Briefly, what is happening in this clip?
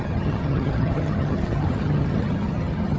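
Steady rumble of the Puri–Howrah Shatabdi Express running on the track: the coach's wheels rolling over the rails, with the strongest part low down and no let-up.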